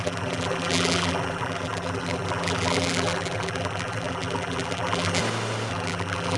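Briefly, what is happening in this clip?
Light aircraft's piston engine and propeller droning steadily inside the cabin, a constant low hum over the rush of airflow.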